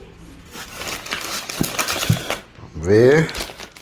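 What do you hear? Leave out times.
Crinkly plastic packaging being rustled and crumpled by hand as it is pulled out of a cardboard box and handled. It comes in stretches.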